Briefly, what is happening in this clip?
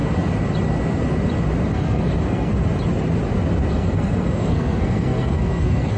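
Steady low outdoor city rumble of distant traffic over the river, with a faint steady high tone.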